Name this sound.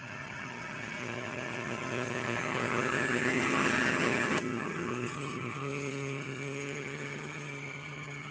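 snowmobile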